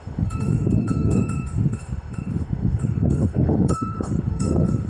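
Cowbell on a grazing cow clanking irregularly, about two or three strokes a second, each ringing briefly. Under it a loud, uneven low rumble of wind on the microphone.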